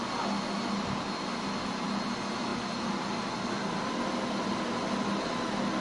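Electric countertop blender running steadily at one speed, blending a liquid pudding batter of condensed milk.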